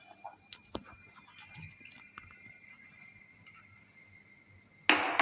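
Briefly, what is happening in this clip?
Glass test tubes clinking against glassware.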